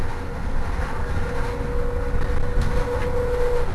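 Irizar i2e battery-electric bus running, its electric drive giving a steady whine over a heavy low rumble; the whine grows stronger about one and a half seconds in. Two light clicks come about three seconds in.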